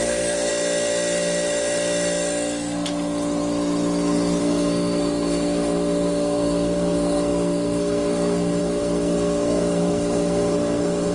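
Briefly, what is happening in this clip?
1982 Carrier Siesta window air conditioner running and cooling, its Tecumseh reciprocating compressor and fan giving a steady hum.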